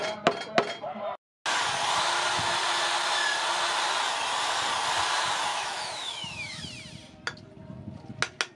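A few quick hammer taps on a knife handle. Then an electric drill bores into the wooden handle, running steadily for about five seconds before it winds down with a falling whine. A few sharp knocks follow near the end.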